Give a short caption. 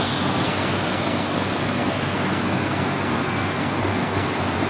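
Water raining down from a cooling tower's fill into the basin below: a steady, heavy splashing rush with a low steady hum underneath.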